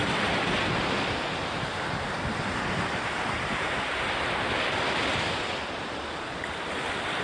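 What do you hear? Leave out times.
Ocean surf: waves breaking and washing in.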